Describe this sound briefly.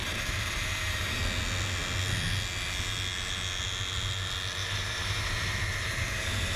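Wind buffeting the microphone on a moving classic two-stroke Vespa scooter at cruising speed, with the scooter's engine running steadily underneath the wind.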